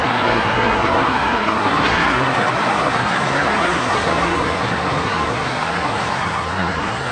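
Steady street traffic noise as a single-deck city bus drives past, with a low hum under it.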